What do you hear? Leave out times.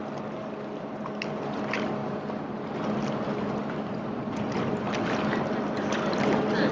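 Airbus A380 jet engines heard from across the water.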